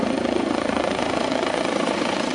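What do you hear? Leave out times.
Airbus EC135 twin-turbine rescue helicopter with its shrouded Fenestron tail rotor, approaching and coming in to land: the steady rotor and turbine noise builds as it flies overhead.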